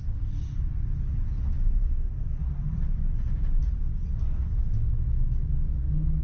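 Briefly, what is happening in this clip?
Steady low rumble of a PESA Swing 122NbT low-floor tram running along the track, heard from inside the driver's cab, with a couple of sharp clicks.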